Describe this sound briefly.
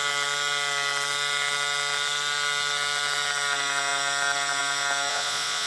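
MPCNC needle cutter running while cutting foam board: a steady, loud buzz from the needle reciprocating in its copper welding-tip guide and the machine's stepper motors.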